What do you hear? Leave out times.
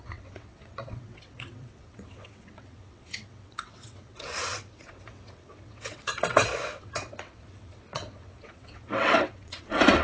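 Two people eating fried chicken and noodles: chewing.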